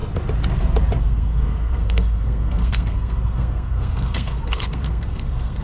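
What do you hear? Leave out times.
A knife cutting into the rind of a green papaya, heard as scattered small clicks and short scrapes, over a steady low rumble.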